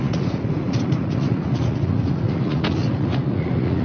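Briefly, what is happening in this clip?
Handling noise from a handheld phone camera: scattered small clicks and rubs.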